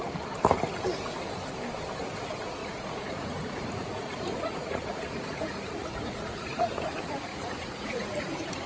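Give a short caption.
Stream water running steadily over rocks.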